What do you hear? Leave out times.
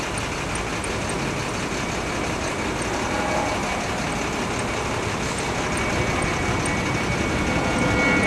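Twin-engine jet airliner flying low overhead: a steady jet rumble that swells as it passes, with a high engine whine that slides down in pitch as it goes over and away.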